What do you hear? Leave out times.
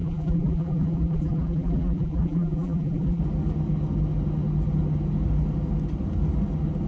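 Airliner cabin noise while taxiing after landing: a steady low rumble from the jet engines at idle and the wheels on the taxiway.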